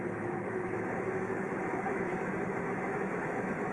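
Steady cabin noise inside a Boeing 767-400ER taxiing, its GE CF6-80C2 turbofans running at low taxi power: an even rush with a steady hum through it.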